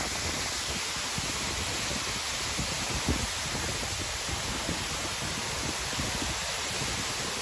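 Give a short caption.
Waterfall plunging down a rock face.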